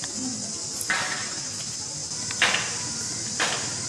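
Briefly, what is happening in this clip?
Insects droning steadily and high-pitched.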